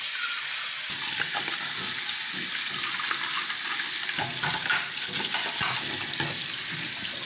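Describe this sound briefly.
A plastic bag crinkles as it is handled.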